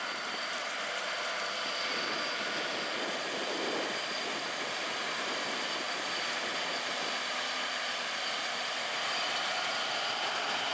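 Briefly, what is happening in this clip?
John Deere 9360R four-wheel-drive tractor running as it pulls a Brent 1082 grain cart, a steady engine sound mixed with mechanical rattling.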